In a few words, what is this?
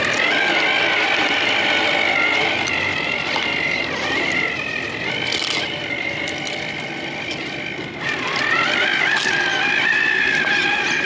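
RC car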